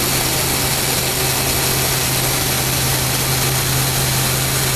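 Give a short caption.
Lego Technic electric motors and gear train running continuously, a steady whirring hiss over a low hum, as the mechanism moves the model cars mounted on top.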